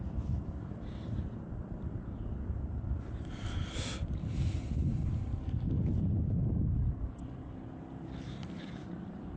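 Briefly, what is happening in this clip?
Wind rumbling on the microphone.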